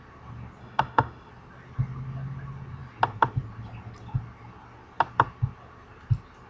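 Computer mouse button clicks, in three quick pairs about two seconds apart, with fainter ticks between. A low hum comes in near the middle and fades out about a second before the last pair.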